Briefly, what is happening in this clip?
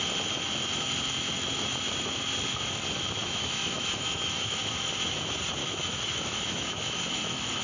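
A moving motor vehicle's engine and road noise, heard from its open back. The noise is loud and steady, with a high whine that runs throughout. A lower engine hum swells in and out several times.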